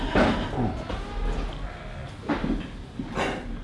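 Three sharp knocks and rattles, unevenly spaced, from goats bumping the steel panels of their pens.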